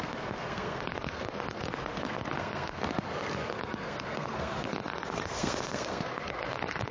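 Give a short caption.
Rain falling, its drops landing close to the microphone as a dense, irregular run of sharp clicks.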